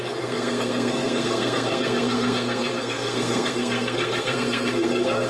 Fazenda Sta. Alina, São Sebastião da Grama, SP, BR - small coffee roast
Roasting a coffee in a small roaster in the Laboratory of quality control for coffees beans of Sta. Alina Coffee farm.
São Paulo, Região Sudeste, Brasil, May 1988